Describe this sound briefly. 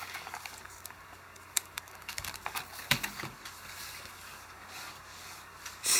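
Spiral-bound paper notebook being handled.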